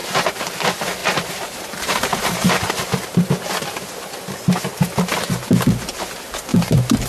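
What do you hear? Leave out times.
Bedding being handled while a bed is made: a duvet and pillows rustling and flapping, with scattered soft knocks and taps.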